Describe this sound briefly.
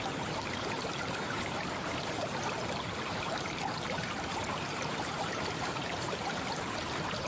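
Stream of water flowing steadily: an even, unbroken trickling rush.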